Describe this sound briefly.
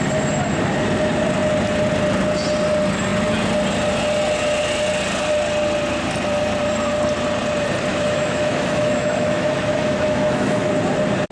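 Steady background rush of a large, busy exhibition hall, with a faint steady whine held at one pitch through much of it.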